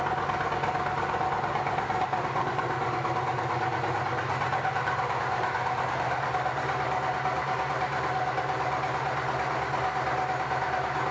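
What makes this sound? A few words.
motorcycle engine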